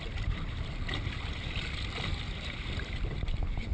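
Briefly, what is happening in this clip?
Small waves lapping and sloshing against the hull of a small open boat, with scattered little splashes.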